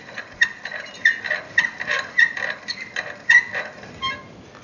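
Hand-cranked piston ring gap filer grinding the end of a Wiseco piston ring, a rhythmic scraping tick about three times a second with each turn of the crank, stopping near the end. The ring's end gap is being filed open toward the 16-thousandths top-ring gap that Wiseco calls for.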